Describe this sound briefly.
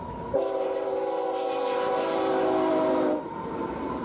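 Diesel freight locomotive's air horn sounding a chord in several blasts as the train approaches.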